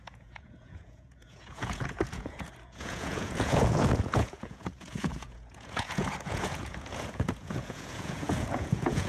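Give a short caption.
Black plastic trash bags crinkling and rustling, with cardboard and loose rubbish scraping, as hands dig through a dumpster.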